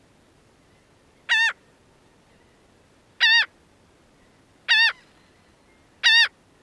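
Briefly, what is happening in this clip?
Laughing gull calling.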